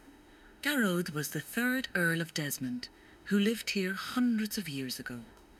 Lough gur, Co. Limerick, Ireland - Lough gur Visitor centre
In the newly refurbished visitor centre, audio guides are available with facts, stories and myths about the Lough Gur area.
County Limerick, Munster, Republic of Ireland